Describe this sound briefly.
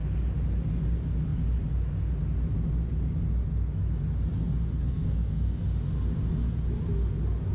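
Traffic on a rain-soaked city street: a steady wash of vehicle and wet-road noise.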